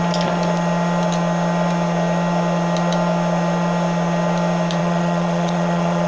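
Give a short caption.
Steady electrical buzzing hum with a low tone and overtones.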